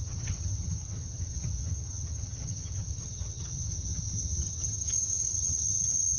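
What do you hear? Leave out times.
Steady high-pitched insect chorus, a continuous shrill trilling that shifts a little in pitch now and then.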